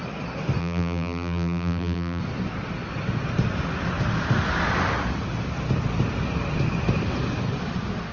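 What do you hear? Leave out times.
A tram passing by.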